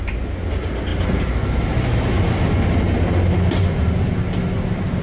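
Inside a passenger train carriage: a steady low rumble, swelling slightly midway, with a sharp click just after the start and another about three and a half seconds in.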